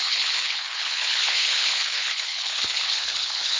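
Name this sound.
rain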